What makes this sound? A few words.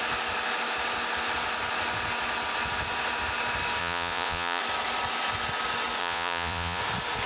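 metal lathe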